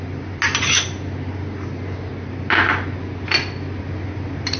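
Scattered light clinks and knocks against a stainless steel mixing bowl as chopped coriander is added to the dal by hand, over a steady low hum.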